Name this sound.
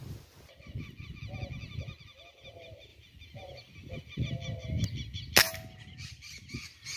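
air rifle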